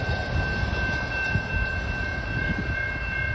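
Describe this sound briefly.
Railroad crossing warning bell ringing steadily as the crossing gates lower, over wind rumbling on the microphone.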